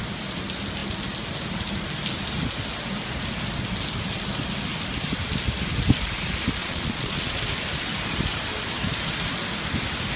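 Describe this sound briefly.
Heavy rain pouring onto a street and pavement.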